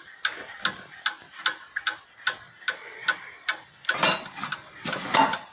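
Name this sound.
mantel clock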